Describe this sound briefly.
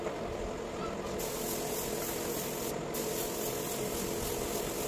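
Compressed-air spray gun hissing as it sprays finish onto teak tabletops, the hiss cutting out briefly several times as the trigger is let go, over a steady motor hum.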